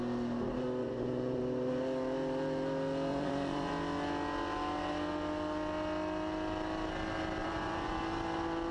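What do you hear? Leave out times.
1973 BMW 3.0 CSL Group 2 race car's straight-six at racing speed, the revs climbing and dropping with each gear change.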